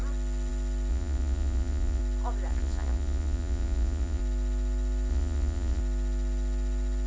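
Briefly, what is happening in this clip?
Loud steady electrical mains hum with a stack of steady overtones, with a few faint short gliding chirps over it.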